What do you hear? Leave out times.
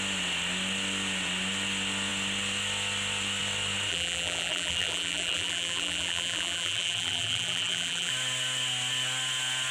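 Webra Speed 61 model glow engine running with a tuned pipe: a loud, high-pitched two-stroke buzz whose pitch wavers.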